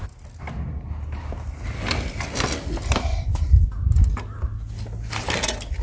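Footsteps and a child's training-wheel bicycle moving over a grass lawn: irregular rustling and crackling over a low rumble.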